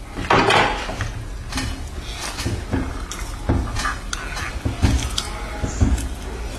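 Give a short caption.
Small hand-cranked screw oil press crushing peanuts: irregular cracking and knocking from the nuts being ground in the screw and the metal parts clanking.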